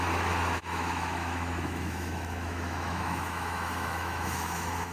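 Hart battery-powered electric lawn mower running, a steady motor hum with a whir of the blade. Less than a second in the sound drops suddenly to a quieter level and then runs on steadily.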